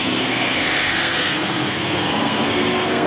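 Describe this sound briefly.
Several race truck engines running at speed around a short oval track, their notes overlapping and rising and falling as they pass.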